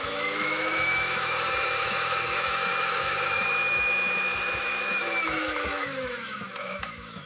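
Electric hand mixer running steadily, its twin beaters whipping eggs and powdered sugar into a batter in a glass bowl. The motor hum falls in pitch and fades from about five and a half seconds in.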